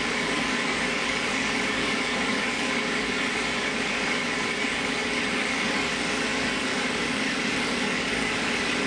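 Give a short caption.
Gas furnace's draft inducer fan running with a steady whir while the hot-surface igniter heats up before burner ignition.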